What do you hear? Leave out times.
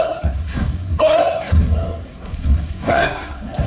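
Dull thuds of kicks and feet landing on taekwondo chest protectors and foam mats in a large hall.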